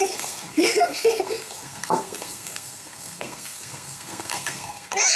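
Spoons stirring glitter glue slime in plastic bowls as it thickens with activator, with a few sharp clicks of a spoon against a bowl. Brief children's vocal sounds near the start and again near the end are the loudest parts.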